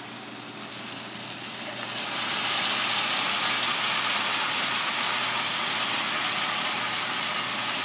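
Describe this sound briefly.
Cream sauce sizzling and bubbling in a hot frying pan around seared fish fillets.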